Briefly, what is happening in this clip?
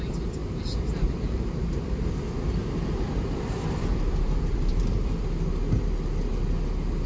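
Car driving, heard inside the cabin: a steady low rumble of engine and road noise that rises and falls a little with speed.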